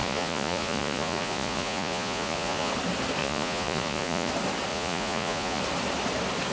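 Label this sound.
stream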